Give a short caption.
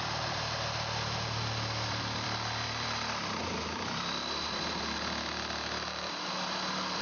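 Corded electric jigsaw with a fine blade running and cutting a slot through a kayak's plastic deck.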